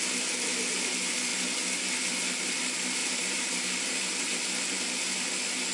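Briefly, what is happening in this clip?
Small electric food processor running steadily at full speed, chopping granola bars to crumbs.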